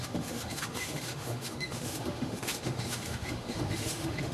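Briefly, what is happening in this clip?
Foil pouches crinkling and rustling as they are handled, a quick scatter of crackles over a steady low hum.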